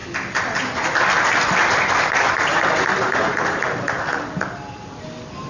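Light applause from a small audience, fading out about five seconds in. One person's claps stand out sharply in the middle, at about four claps a second.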